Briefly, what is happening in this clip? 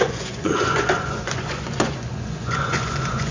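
Handling noise from unpacking live plants: packing tissue paper rustling and crinkling, with light clicks and taps against a clear plastic tub as moss-wrapped bromeliads are lifted and set down. A steady low hum runs underneath.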